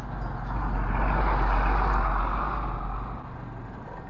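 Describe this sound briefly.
Motorcycle engine running steadily.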